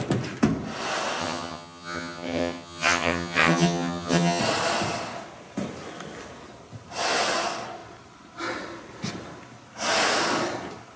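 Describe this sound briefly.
A man breathing hard through a half-face respirator mask.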